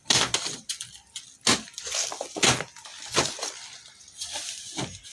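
Bedding being handled on a bed: cloth rustling and flapping, with several sharp slaps and thumps as the sheet, pillows and clothes are shaken out and dropped onto the mattress.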